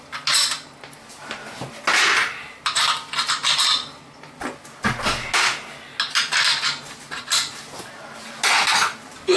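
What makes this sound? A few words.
limescale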